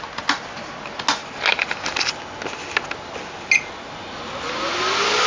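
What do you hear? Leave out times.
A few sharp clicks and knocks.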